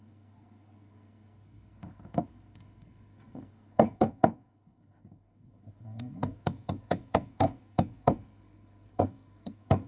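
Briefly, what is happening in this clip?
Sharp knocks in quick clusters.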